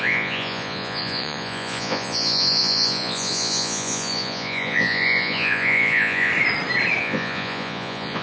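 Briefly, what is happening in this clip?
Wild songbirds singing in a forest.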